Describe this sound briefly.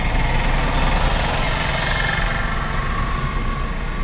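Steady road and engine rumble inside a moving car's cabin.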